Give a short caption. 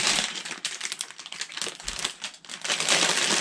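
Small plastic LEGO pieces clicking and clattering on a tabletop.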